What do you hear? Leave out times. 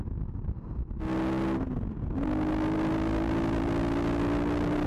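Motorcycle engine heard from the rider's seat at road speed, its note climbing under throttle and dropping away several times as the throttle is eased or a gear is changed.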